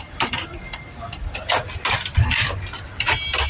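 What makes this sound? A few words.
plastic casing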